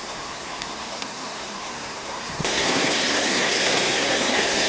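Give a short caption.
Steady rush of running water from a shallow rocky stream.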